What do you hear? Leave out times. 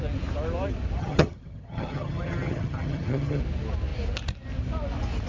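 Aerial fireworks shells going off.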